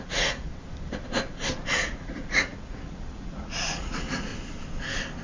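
A person breathing in short, uneven gasps, about one breath a second, quiet and shaky, in a state of distress.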